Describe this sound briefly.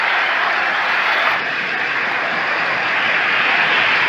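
Small sea waves washing up a shingle beach.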